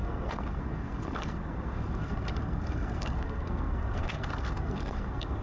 Innsbruck, Waltherpark am Inn Österreich - Frühling am Inn
walther, park, vogel, weide, schritte am inn, wasser, wellen, leute an promenade, lachen, waltherpark, vogelweide, fm vogel, bird lab mapping waltherpark realities experiment III, soundscapes, wiese, parkfeelin, tyrol, austria, anpruggen, st.